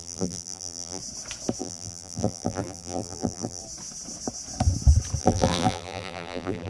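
Steady high-pitched insect drone, which stops about five and a half seconds in, with scattered light clicks and knocks throughout and a few dull low thumps about four and a half seconds in.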